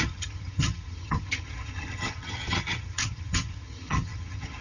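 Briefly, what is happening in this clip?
Half-round carving gouge paring short roughing cuts into linden wood: about a dozen uneven strokes, each a brief scrape with a dull knock.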